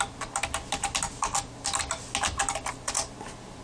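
Computer keyboard keys clicking in a quick run of keystrokes as a terminal command is typed, stopping a little after three seconds in.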